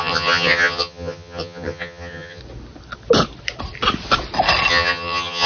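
Goldfish crackers being crunched and chewed close to the microphone, a series of irregular crisp crackles. A brief voice sound breaks in about two and a half seconds in.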